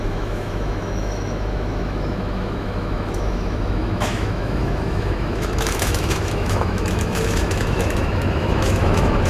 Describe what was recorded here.
Travelling on London Underground train from Waterloo to Tottenham Court Road Stations.